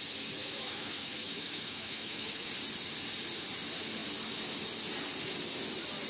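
Steady, loud hiss of steam escaping from the standing NSW 3801 steam locomotive, a streamlined 4-6-2.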